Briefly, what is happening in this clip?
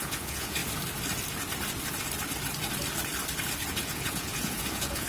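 Steady rain falling on wet concrete and a shallow puddle: an even hiss made up of many small drop impacts, unchanging throughout.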